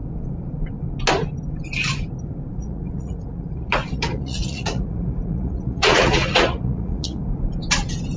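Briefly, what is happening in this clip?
Metal tongs clacking against a metal sheet pan as halved squash are flipped.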